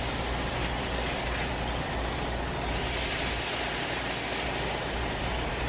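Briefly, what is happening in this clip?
Steady wind rumble on the microphone over a gas grill.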